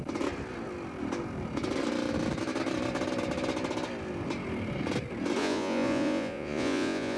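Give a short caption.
Yamaha YZ250 two-stroke dirt bike engine running hard under throttle while riding, heard from on the bike, easing off briefly a few times before pulling again.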